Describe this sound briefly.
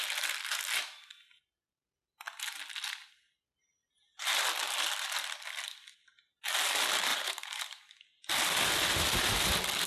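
Thin plastic food bag crinkling as it is handled: four short separate bursts of rustling.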